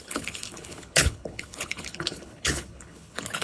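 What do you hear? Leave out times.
Hands squeezing, stretching and folding slime in a glass bowl, making irregular sticky pops and crackles.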